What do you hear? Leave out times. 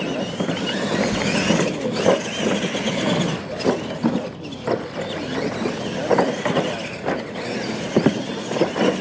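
Electric motors of radio-controlled monster trucks whining, the pitch rising and falling as the throttle changes, with several sharp knocks from the trucks hitting the ramps and landing.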